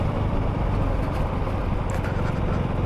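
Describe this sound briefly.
A vehicle running steadily on the road: a low, even engine hum with road noise.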